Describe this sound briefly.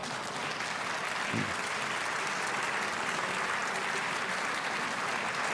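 Audience applauding.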